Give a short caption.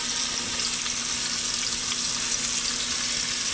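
Squirrel pieces frying in hot oil in a cast-iron skillet: a steady sizzling hiss with small crackles, starting abruptly. A faint steady hum runs underneath.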